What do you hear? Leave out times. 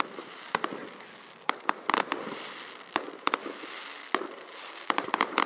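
Fireworks display: aerial shells bursting in quick clusters of sharp bangs, volley after volley.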